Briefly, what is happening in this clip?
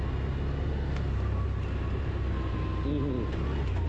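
Quad bike (ATV) engine running steadily under way with a faint high whine.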